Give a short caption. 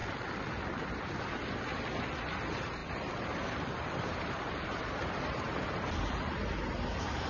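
Wind rushing on a phone microphone over tyre and road noise, recorded from a vehicle moving along a motorway.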